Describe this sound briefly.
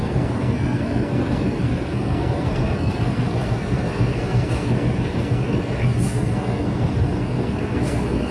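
Trotro minibus heard from inside the passenger cabin while on the move.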